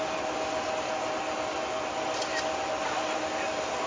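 Steady mechanical drone: an even rushing noise with a constant hum running through it.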